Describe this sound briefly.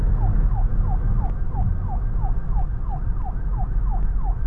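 Steady low road and engine rumble inside a car cruising at highway speed.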